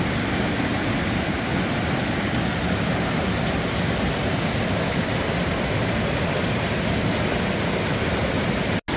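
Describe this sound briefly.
Steady rushing of a small waterfall and fast mountain-stream water pouring over rocks into a pool.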